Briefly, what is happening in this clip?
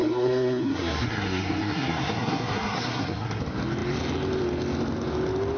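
Truck engine revving up and down under hard throttle.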